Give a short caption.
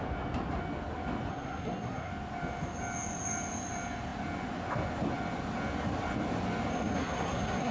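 Hankai Tramway tram car 703 approaching and passing close by.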